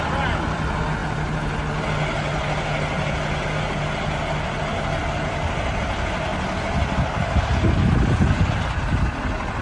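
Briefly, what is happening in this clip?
Cummins diesel engine of a 1990 International water truck starting.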